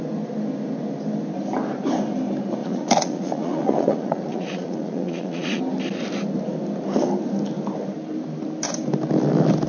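Steady low room hum, with scattered light clicks and brief rustles as a dog moves about close by on a vinyl floor.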